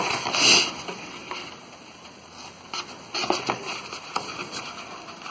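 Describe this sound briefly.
Scissors cutting through a sheet of EVA foam, with irregular soft snips and the foam sheet rustling as it is handled.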